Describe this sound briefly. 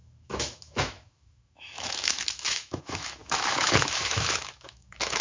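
Clear plastic cellophane packaging crinkling in several bursts as craft packs are picked up and moved aside on a tabletop.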